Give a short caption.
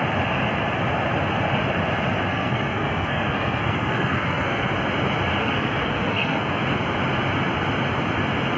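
Loud, steady engine noise: an even rushing sound that holds without breaks or changes.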